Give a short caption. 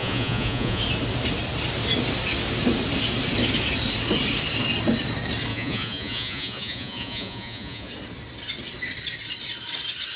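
A diesel-hauled train passes a grade crossing.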